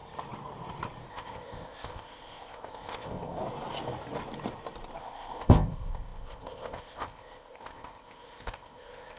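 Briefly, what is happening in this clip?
Footsteps and rustling on a dirt forest trail as a canoe is carried overhead on a portage.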